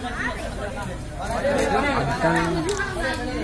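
Overlapping voices of several people talking and calling out at once, the chatter of players and onlookers around the court.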